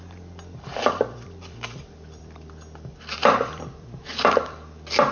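Chef's knife slicing a serrano pepper on a wooden cutting board: four sharp strokes down onto the board, the last three about a second apart.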